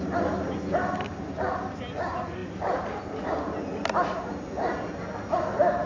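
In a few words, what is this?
dog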